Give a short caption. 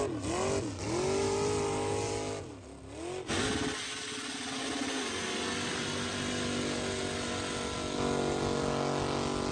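Burnout cars' engines revving hard, the pitch swooping up and down, with tyres spinning and squealing. Several short clips follow one another with abrupt cuts.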